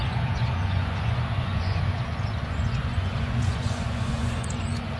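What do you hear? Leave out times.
Claas Lexion combine harvester running steadily as it works across a grain field, a continuous low diesel engine drone with machinery noise over it. Faint high chirps sound above it now and then.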